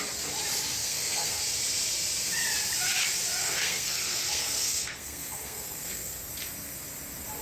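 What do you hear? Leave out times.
Snake hissing.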